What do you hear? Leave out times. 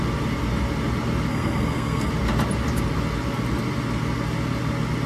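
Ruud gas furnace running its ignition sequence: the blower hums steadily while the hot-surface igniter heats.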